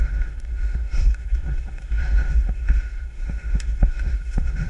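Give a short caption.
Wind rumbling on an action camera's microphone during a fast mountain-bike descent of a dirt forest trail, with scattered sharp knocks and rattles from the bike over the rough ground.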